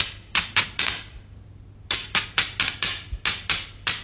erkrath, neandertal, altes museum, steinzeitwerkstatt - steinzeitwerkstatt - markasit und feuerstein
klänge in der steinzeitwerkstatt des museums neandertal - hier: bearbeitung von markasit gestein mit feuerstein
soundmap nrw: social ambiences/ listen to the people - in & outdoor nearfield recordings, listen to the people